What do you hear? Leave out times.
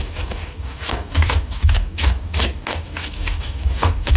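A tarot deck being shuffled by hand, the cards giving a string of irregular short clicks and slaps.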